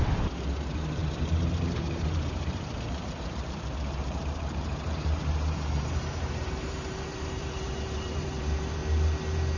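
Car engine idling with a steady low hum. A faint steady tone comes in about six seconds in.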